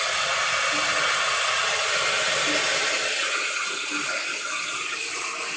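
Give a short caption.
Router spindle of a four-spindle CNC nesting machine running at high speed and cutting into an MDF panel, a steady hiss-like whir.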